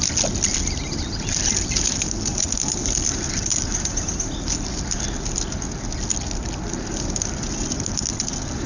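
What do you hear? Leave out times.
Canada geese feeding among shoreline rocks: scattered sharp clicks and taps.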